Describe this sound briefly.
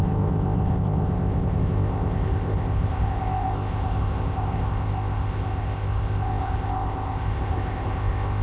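A truck driving on the road: a steady engine and road rumble with a constant whine running through it. Late on there is one short, pitched toot.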